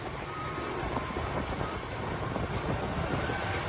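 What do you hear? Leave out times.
Caterpillar D11 bulldozer running under load, its diesel engine droning beneath the clatter of its steel tracks as it pushes material with the blade.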